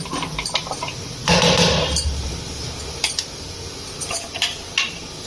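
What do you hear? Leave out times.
Stainless-steel mixer-grinder jar knocked and scraped against a steel plate of flour to empty out ground greens paste.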